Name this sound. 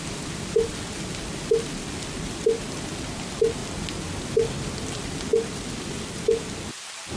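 wooden fish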